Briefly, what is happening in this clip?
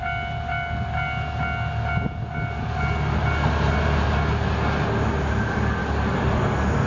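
A warning bell.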